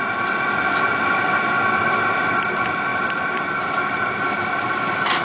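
Vevor diesel air heater running: steady combustion and blower noise with a high fan whine, and the fuel dosing pump ticking about twice a second at its low 1.7 Hz setting. The exhaust has no muffler fitted, and a single click sounds near the end.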